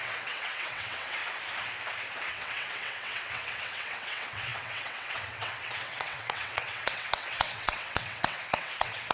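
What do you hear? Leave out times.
Audience applause in a lecture hall.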